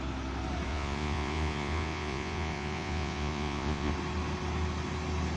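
Heavy diesel machinery running hard under load, around a log-laden Mack truck stuck in deep mud: a loud, uneven low rumble.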